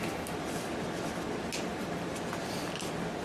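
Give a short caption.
Corrugated plastic split-loom tubing being handled as wires are pushed into it.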